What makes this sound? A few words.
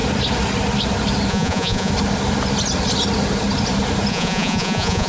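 chirps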